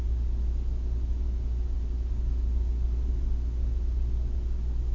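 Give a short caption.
Steady low electrical hum and hiss from the recording setup.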